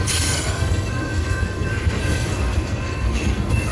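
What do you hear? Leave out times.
Freight train of tank cars rolling past: a steady low rumble of steel wheels on rail.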